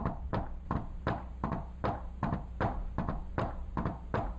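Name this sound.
hand tapping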